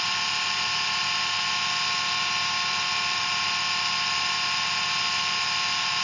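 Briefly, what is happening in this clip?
Small corded electric shaver running on a bed with a steady high motor whine.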